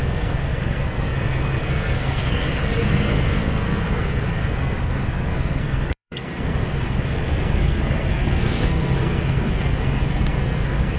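Jeepney engine running with a steady low drone, heard from inside the open passenger cabin along with road noise. The sound cuts out for a moment about halfway through.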